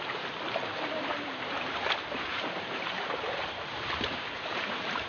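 Steady rush of flowing river water, with a single sharp click about one and a half seconds in.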